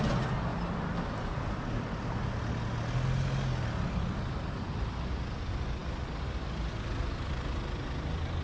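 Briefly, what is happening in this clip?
City street traffic.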